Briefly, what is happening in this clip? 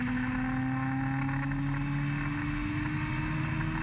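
Open-wheel race car's engine heard onboard at racing speed.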